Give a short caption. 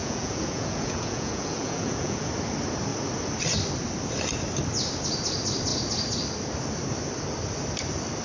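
Steady high-pitched insect chorus of the forest.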